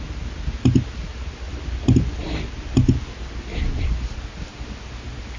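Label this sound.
computer mouse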